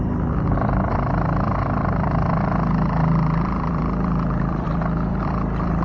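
Honda 2 hp four-stroke single-cylinder outboard motor running steadily under way, pushing a small jon boat along.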